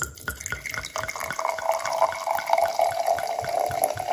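Sparkling apple wine poured from a bottle into a tall ribbed glass: the stream splashes and fizzes into the glass with many small pops, and from about a second in a steady ringing tone of the filling glass.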